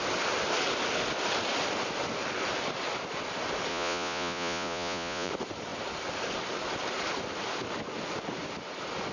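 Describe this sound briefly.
Rushing water and spray along the hull of an IMOCA 60 racing yacht sailing fast, with wind buffeting the microphone.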